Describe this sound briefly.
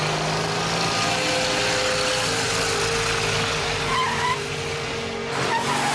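Motorcycle with a sidecar riding along a dirt road, its engine and tyres making a steady noise.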